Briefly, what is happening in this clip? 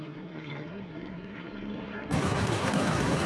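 Propeller aircraft engines droning overhead as a formation of three planes passes, the pitch sinking slightly.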